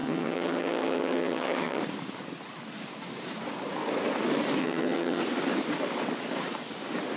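Wind rushing over a phone's microphone as it moves down a ski slope. The rush swells twice, about a second in and again about five seconds in.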